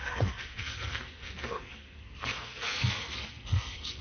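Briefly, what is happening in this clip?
Rustling of a cloth drawstring fishing-rod sleeve as it is untied and handled on a desk.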